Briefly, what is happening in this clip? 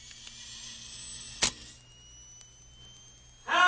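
Two sharp clicks over a faint low hum and a short ringing tone.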